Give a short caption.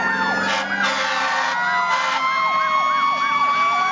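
Several fire-engine sirens sounding at once: overlapping wails that slide slowly up and down in pitch, with quick yelping passages now and then.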